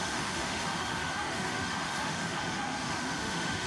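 Shockwave jet truck's Westinghouse J34 jet engines running steadily, not yet on afterburner: an even jet roar with a thin, high turbine whine.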